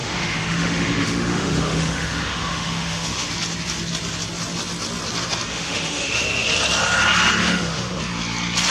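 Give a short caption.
A motor engine running with a steady low hum that swells and fades a little, and a few faint high chirps over it.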